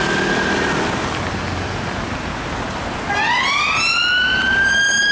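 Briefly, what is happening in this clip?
Police car siren on its wail.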